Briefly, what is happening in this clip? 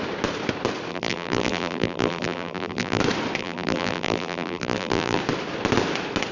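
Fireworks display.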